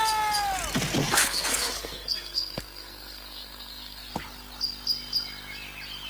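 Outdoor ambience of steady high-pitched chirping, repeated in small quick groups. It opens with a pitched tone that slides downward over about a second, followed by a short rushing noise and two brief knocks.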